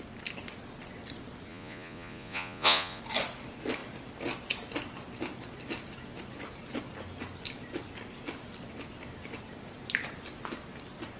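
A person chewing a tortilla chip loaded with burrito-bowl food: several loud, sharp crunches about two and a half seconds in, then quieter crunching that goes on at irregular intervals.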